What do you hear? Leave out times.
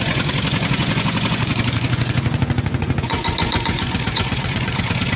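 An engine running steadily at idle, with rapid, even firing pulses.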